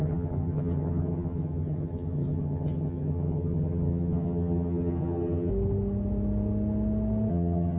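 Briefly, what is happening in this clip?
Mercedes-AMG C43's twin-turbo V6 engine and exhaust heard from inside the cabin while driving: the engine pulls with rising pitch through a gear, drops sharply at an upshift, settles quieter for a stretch.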